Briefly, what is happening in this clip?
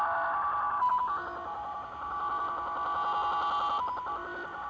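The 'Japanese Slot Machine' (XSL) multi-tone data signal, received in upper sideband on 4154 kHz by a Tecsun PL-600 portable shortwave radio: a dense, constantly changing mix of beeping tones over static.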